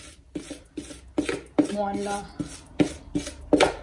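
Spatula scraping thick chocolate brownie batter out of a plastic mixing bowl: about a dozen short scrapes and taps against the bowl's rim and sides, coming irregularly.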